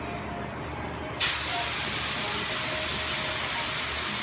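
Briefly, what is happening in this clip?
Compressed-air paint spray gun hissing steadily as paint is sprayed.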